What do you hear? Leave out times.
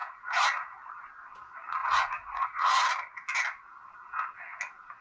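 A recording played back through a phone's small speaker.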